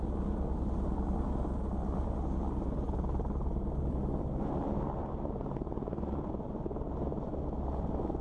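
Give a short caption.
Single-engine helicopter running close by with a steady rotor beat.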